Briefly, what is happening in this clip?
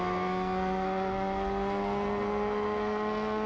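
Sport motorcycle's engine heard from the tail of the bike while it is ridden through curves.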